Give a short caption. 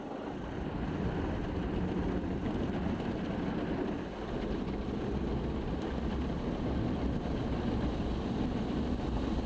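Softgloss Maxx automatic car wash: its cloth brushes scrubbing over the car amid running water, heard from inside the car.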